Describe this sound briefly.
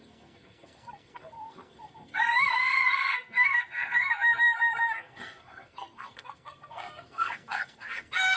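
Kukuak balenggek (kokok balenggek) roosters crowing, the West Sumatran breed kept for its long crow of many stepped syllables.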